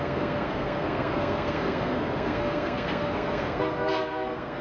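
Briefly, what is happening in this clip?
Freight train rolling by with its wheels squealing in several high, sustained tones over a steady rumble.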